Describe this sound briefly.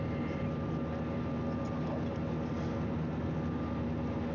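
Steady jet engine and airflow noise inside the cabin of an Airbus A321 climbing after takeoff, with a constant hum under the noise.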